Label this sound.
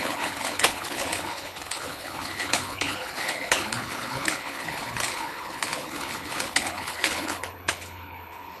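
pepper mill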